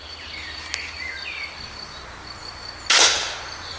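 An EK Archery Adder repeating pistol crossbow with 190-pound Venom limbs firing a single bolt about three seconds in: one sharp, loud snap of string and limbs with a short ringing tail. A faint click comes about a second in.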